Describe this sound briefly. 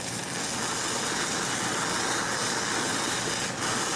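Stick welding arc from an E6010 electrode running a pass on an open-root steel pipe joint: a loud, steady crackling hiss.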